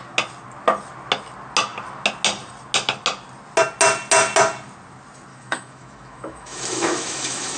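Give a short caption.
Wooden spatula knocking and scraping in a stainless-steel frying pan of oil: scattered sharp clicks.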